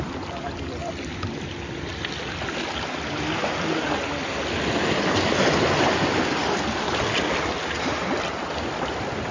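Small sea waves washing and breaking over jetty rocks, a steady rush that swells about halfway through and then eases.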